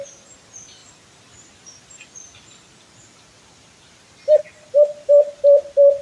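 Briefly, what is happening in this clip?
An alimokon dove cooing: two runs of about a dozen quick, low coos, evenly spaced and growing louder through each run.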